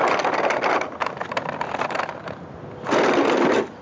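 Furniture dolly's hard casters rolling and clattering across a grid-pattern plastic curb ramp and onto an aluminum curb ramp. There are two loud rolling runs, one at the start and one about three seconds in, with a rattle of rapid clicks between.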